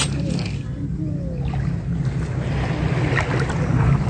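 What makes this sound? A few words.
fishing reel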